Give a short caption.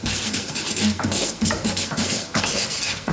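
Felt-tip marker writing on flip-chart paper: faint, short irregular strokes.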